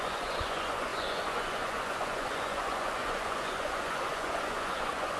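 Water running steadily, an even unbroken rush with no individual splashes.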